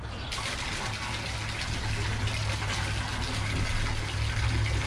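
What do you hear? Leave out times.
Water from a garden hose nozzle pouring into a plastic bucket as it fills, a steady rushing splash.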